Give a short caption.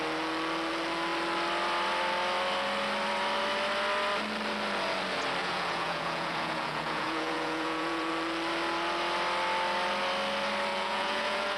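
Race truck engine heard from inside the cab at racing speed.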